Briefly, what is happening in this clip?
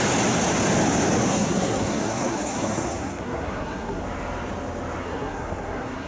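A Class 37 diesel locomotive with its train of wagons passing close by.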